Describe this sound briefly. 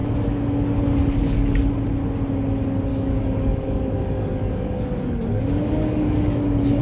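Volvo B9TL double-decker bus heard from the upper deck while under way: the engine runs with a steady whine of the kind enthusiasts call a 'hoover', like a vacuum cleaner.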